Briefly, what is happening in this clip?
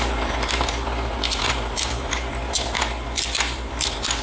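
Plastic keycaps being pushed and snapped onto the key stems of a vintage Apple Macintosh keyboard.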